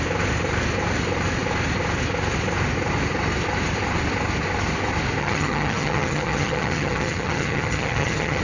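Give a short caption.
Maxiter combine harvester running in place: a steady, dense mechanical din of engine and moving parts.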